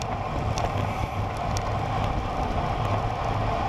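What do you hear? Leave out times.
Steady rush of wind over a bike-mounted camera's microphone, mixed with road-bike tyres running on asphalt, during a group ride at about 45 km/h.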